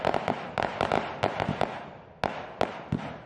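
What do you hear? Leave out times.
Strings of firecrackers hung beneath a tethered hot-air balloon going off in a continuous rapid crackle of bangs.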